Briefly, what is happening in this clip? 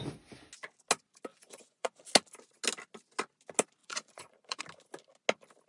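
Hands handling a model frame of aluminium tubes and 3D-printed plastic brackets.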